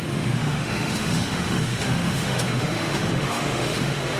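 Street ambience: a steady low hum of motorbike and traffic engines, with a few light clinks of metal utensils at the stall.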